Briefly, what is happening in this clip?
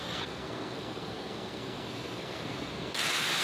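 Industrial site ambience.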